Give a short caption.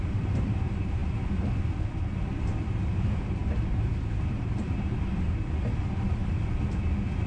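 Steady low running rumble of an NS Intercity train heard from inside the driver's cab as it runs along the track, with a few faint clicks now and then.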